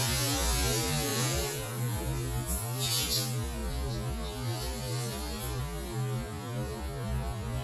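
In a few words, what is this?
hum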